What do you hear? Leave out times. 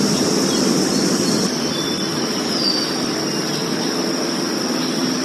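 Steady chorus of insects, a continuous high trill that never lets up, over a low rumble of background noise.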